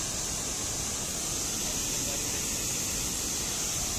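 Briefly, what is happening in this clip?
Steady rushing of a large waterfall carrying a heavy flow, an unbroken roar with a high hiss over it.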